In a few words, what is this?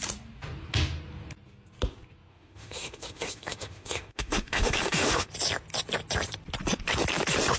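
cat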